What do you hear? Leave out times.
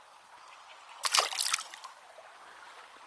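Small river's water trickling and flowing steadily over shallows.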